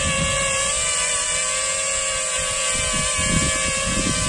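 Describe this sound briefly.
Small quadcopter's four Racerstar BR1806 2280KV brushless motors spinning Gemfan 5125 triblade propellers in a hover, a steady high multi-toned whine.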